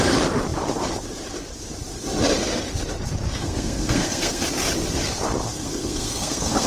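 Wind buffeting the microphone while riding fast down a groomed ski run, mixed with the scrape of edges on packed snow, swelling and easing every couple of seconds as the rider turns.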